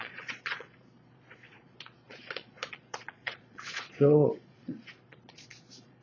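Sheets of paper rustling and crinkling in irregular bursts of small crackles as a stack of printed pages is handled and leafed through. About three and a half seconds in, a short vocal "uh" that falls in pitch, the loudest sound.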